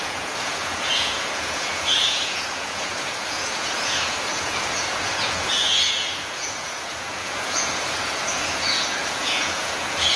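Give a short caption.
Ring-necked parakeets calling over steady rain.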